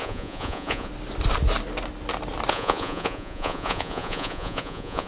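Plastic vacuum-sealer bag crinkling faintly and irregularly as a cloth wipes and presses along its open end.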